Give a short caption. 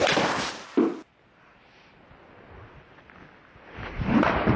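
A golf club swishing through and cracking a ball off a hitting mat, about five shots in all.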